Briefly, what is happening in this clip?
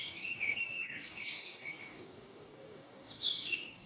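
Several songbirds singing in a woodland chorus, with quick trills and chirped phrases that overlap and come in waves.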